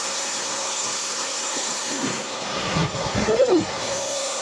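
Vacuum running steadily to pick up sawdust from drilling. About three and a half seconds in, a cordless drill spins up and back down briefly over it as it drills into the panel.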